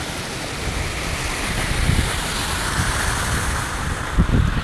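Floodwater rushing over the crest of an overflowing dam, a steady hiss of moving water. Wind buffets the microphone in low thumps near the end.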